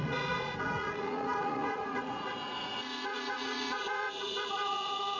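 Many car and truck horns honking at once, several held tones at different pitches overlapping, with the set of horns changing about halfway through.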